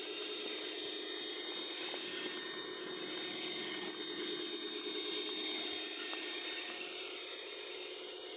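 Electric motor and gears of a Traxxas TRX-4 Sport RC rock crawler whining steadily as it crawls, a little louder in the middle, over a constant high-pitched hiss.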